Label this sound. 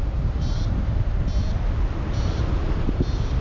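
variometer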